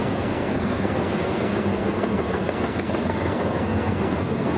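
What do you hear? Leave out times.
Double-stack intermodal train's well cars rolling past close by.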